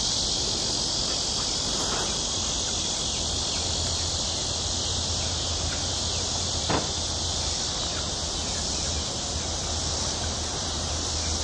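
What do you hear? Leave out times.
Steady chorus of insects such as crickets: a constant high, even buzz that holds through without a break.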